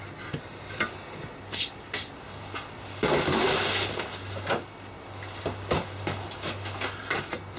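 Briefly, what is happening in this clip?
Scattered light clicks and taps of small plastic and metal parts being handled and pried at on the back of a BMW car alternator, as its regulator and brush holder are worked loose.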